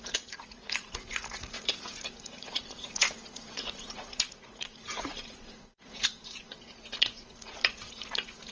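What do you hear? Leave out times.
Close-miked chewing and biting as a person eats a slice of cauliflower-crust pizza: irregular soft crunches and wet mouth clicks.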